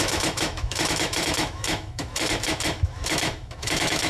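Typewriter keys clacking in quick runs of strokes with short pauses between, laid over letters appearing one at a time, with one heavier low thump about three seconds in.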